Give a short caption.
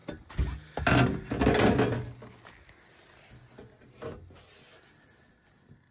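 Plastic thumb knobs on a gas furnace's sheet-metal door panel being turned and the panel handled: a series of clicks and knocks.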